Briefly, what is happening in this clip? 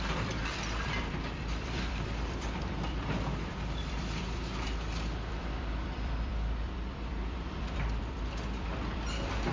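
Hitachi ZX210 demolition excavator's diesel engine running steadily under load while its demolition attachment crunches and pulls at concrete.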